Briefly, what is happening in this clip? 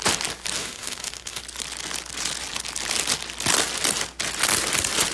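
Clear plastic garment bags around knit sweaters crinkling and rustling as they are handled.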